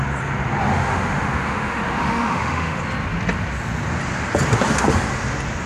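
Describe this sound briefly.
A car driving slowly in city traffic, heard from inside the cabin: a steady low engine hum and road noise.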